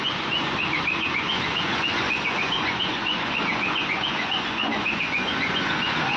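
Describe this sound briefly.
Diesel engines of ACE hydra cranes running under load while lifting a steel tank.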